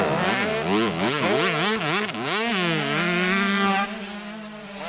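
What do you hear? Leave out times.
Two motocross bikes, a 125 and a small youth bike, revving hard with the throttle opened and chopped again and again, their pitch rising and falling quickly over the jumps.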